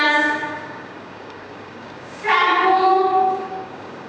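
A woman's voice speaking slowly, drawing out two words on long, nearly steady pitches, one at the start and one from about two and a half seconds in, with low room noise between.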